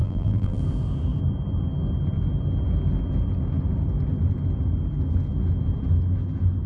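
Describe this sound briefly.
Steady low rumble of a car driving, heard from inside the cabin: road and wind noise during a sandstorm.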